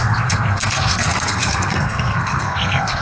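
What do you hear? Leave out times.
Gift-wrap paper rustling and crinkling as it is handled and folded around a cardboard box.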